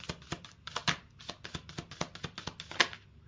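A tarot deck being shuffled by hand: a quick run of card slaps and clicks that stops about two and a half seconds in.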